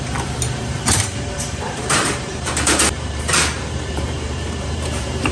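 Steady low machine hum with irregular scrapes and knocks, about five of them, the loudest near the end.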